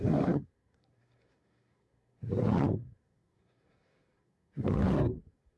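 A woman's forceful exhales during crunches, three of them, one about every two seconds, each a short breathy blast.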